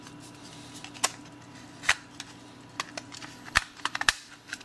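Sharp plastic clicks and snaps as the top shell of a Logitech M570 trackball mouse is pressed onto its base: about ten irregular clicks, the loudest in the second half.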